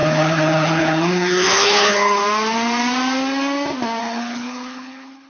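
Car engine accelerating, its pitch climbing steadily with a shift about a second in and another about four seconds in, a short burst of hiss near two seconds, then fading out shortly before the end.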